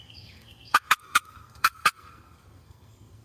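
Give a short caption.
Wild turkey gobbler calling in the woods.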